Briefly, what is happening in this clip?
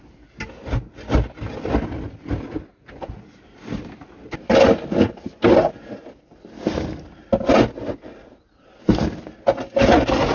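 Rocks knocking and scraping as stones are shifted by hand and loose rocky rubble is dug with a long-handled digging tool, in irregular clusters of clunks and gritty scrapes.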